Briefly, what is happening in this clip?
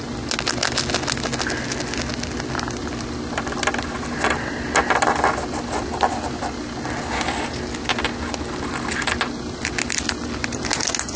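Hamster gnawing on a Cheez-It cheese cracker: irregular sharp crunches and small clicks as it bites off pieces, some coming in quick clusters.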